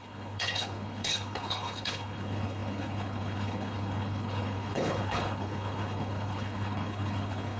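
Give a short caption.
Metal spoon stirring, scraping and clinking against a stainless steel frying pan of thick spinach and meat curry. Scattered knocks.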